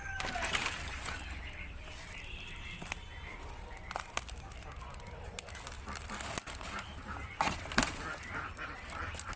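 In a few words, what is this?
rooster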